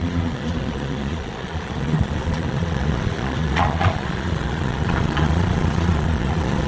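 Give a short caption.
Diesel engine of a Caterpillar tracked excavator running steadily while it works. A few short metallic clanks come from the machine.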